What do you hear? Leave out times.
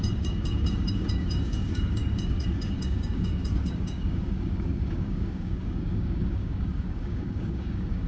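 Train rolling by with a steady low rumble.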